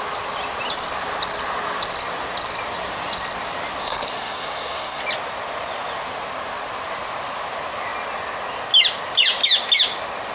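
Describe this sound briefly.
Rose-ringed parakeets calling.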